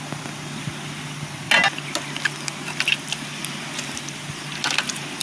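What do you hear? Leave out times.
Small hard objects being handled.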